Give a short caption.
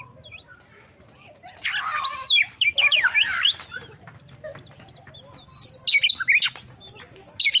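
Oriental magpie-robin singing in short bursts of quick, sweeping whistled notes.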